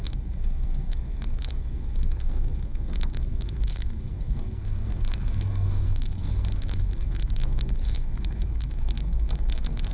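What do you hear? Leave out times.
Steady low engine and road rumble heard inside a moving vehicle's cabin on a snow-covered mountain road, with scattered faint clicks and ticks over it.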